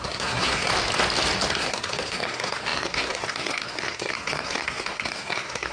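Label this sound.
audience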